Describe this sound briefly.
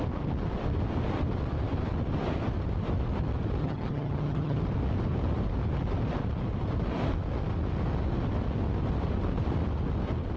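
Wind buffeting the microphone of a camera mounted on a moving vehicle, mixed with the vehicle's road and tyre noise: a loud, steady, low rush.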